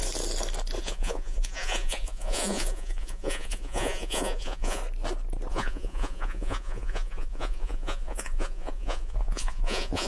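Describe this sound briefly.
Close-miked chewing and crunching of whole raw marinated shrimp, shells included, with many small wet clicks and several louder crunchy bites spread through.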